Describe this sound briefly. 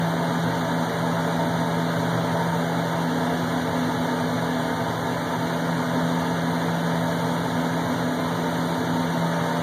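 A steady low hum over a constant hiss, unchanging throughout, with no distinct sounds from the feeding hawk.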